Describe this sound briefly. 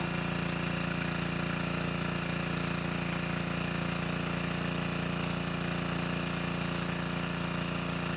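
Small engine-driven water pump running steadily, pumping water.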